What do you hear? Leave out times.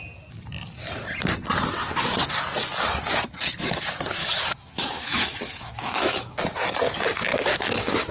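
Irregular clicks, knocks and scrapes of hands working.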